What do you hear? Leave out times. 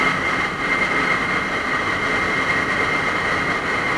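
Steady running noise of a container ship's engine-room machinery, with electric motor-driven pumps among it and a steady high whine over the din.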